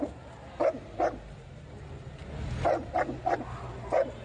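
A dog barking: about eight short, sharp barks, some in quick pairs and threes.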